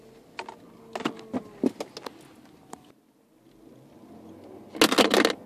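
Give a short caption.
A loose iPhone knocking and clattering against the hard plastic centre console of a car: scattered clicks and knocks.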